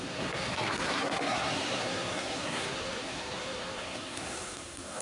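Hooked fish splashing at the water surface while being played on a rod: a burst of splashes starting just under half a second in, loudest around the middle of that burst, then easing to a soft wash of water.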